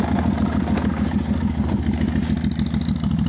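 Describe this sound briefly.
Quad bike (ATV) engine idling steadily just after a cold start in freezing weather, left to warm up; an even pulsing idle.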